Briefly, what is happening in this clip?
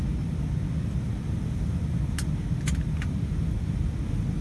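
Steady in-flight cabin noise of an Airbus A320-232: an even low rumble of airflow and its IAE V2500 engines, with a faint steady hum.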